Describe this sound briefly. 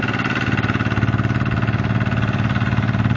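Single-cylinder diesel engines of two-wheel walking tractors running under load as they pull trailers through deep mud.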